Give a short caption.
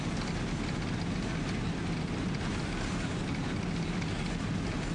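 Boeing 777-300ER on its takeoff roll heard from inside the economy cabin: its GE90 engines at takeoff thrust and the wheels rumbling along the runway, a loud, steady noise. The aircraft is fully loaded and slow to accelerate.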